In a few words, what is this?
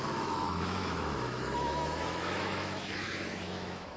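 truck exhaust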